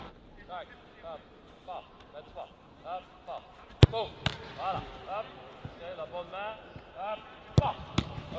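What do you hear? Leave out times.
Footballs being struck on a grass pitch in an empty stadium.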